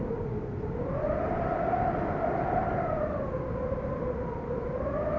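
A siren wailing, its pitch slowly rising and falling, over a low rumble.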